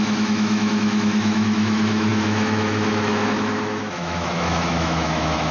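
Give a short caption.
Krone BiG M 420 self-propelled mower's V8 diesel running steadily under load while mowing.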